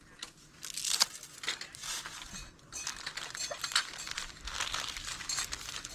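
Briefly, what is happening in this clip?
Kitchenware being handled during cooking: irregular clinks, knocks and taps of utensils and dishes, with some rustling and crinkling between them.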